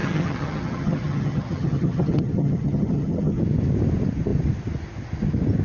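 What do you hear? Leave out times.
Wind buffeting the camera's microphone, a loud, uneven low rumble.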